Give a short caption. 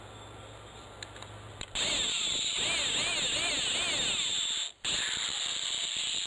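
Corded electric drill boring a hole into a wooden deck post for a plastic anchor.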